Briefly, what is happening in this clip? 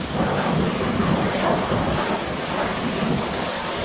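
Pressure washer jet spraying onto an alloy wheel and tyre, rinsing off the wheel cleaner: a steady, loud hiss of water spray.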